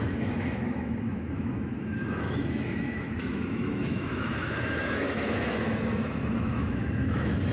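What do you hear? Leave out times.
Double-stack intermodal container cars of a freight train rolling past close by: a steady, loud rumble of steel wheels on rail.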